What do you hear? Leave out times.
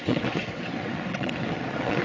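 Steam locomotive pulling a train away from a stand, its exhaust chuffing in repeated beats.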